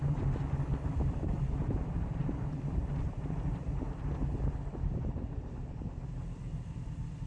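Jeep Wrangler driving at low speed, its engine and tyre noise heard from inside the cab as a steady low drone with some wind on the microphone; the sound eases slightly toward the end as it slows.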